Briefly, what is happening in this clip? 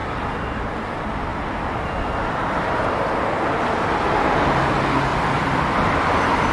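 Busy city road traffic.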